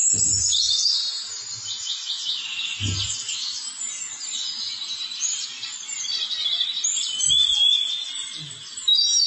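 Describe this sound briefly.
Many small birds chirping and twittering in quick, overlapping calls, with a few faint low thumps scattered through.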